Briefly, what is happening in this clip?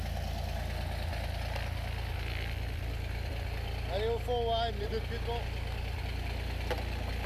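Piston engine of a single-engine high-wing jump plane idling with a steady low drone.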